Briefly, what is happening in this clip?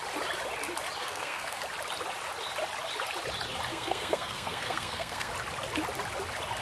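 Flowing water from a garden waterfall and rocky stream, a steady rushing and trickling.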